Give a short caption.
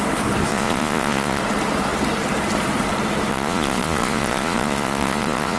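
Drive machinery of a 1918 bascule railway bridge running as the leaf moves.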